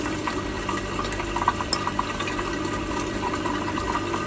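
Steady trickle of water from an aquarium filter, with scattered small clicks of crab shell being picked apart by hand.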